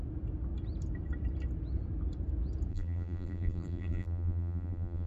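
Hot water poured in a thin, steady stream from a gooseneck kettle onto coffee grounds in a pour-over dripper, trickling and dripping into the server below.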